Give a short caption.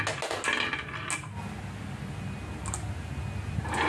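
Marbles and small toy vehicles rolling and clattering down a wooden marble run and ramp track. Scattered clicks come first.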